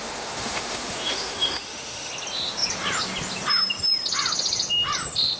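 Outdoor country ambience: a steady hiss with songbirds chirping and trilling, the calls starting about one and a half seconds in.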